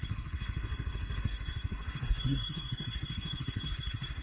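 CFMOTO CForce 450 ATV's single-cylinder four-stroke engine idling, an even rapid putter of about a dozen firing pulses a second.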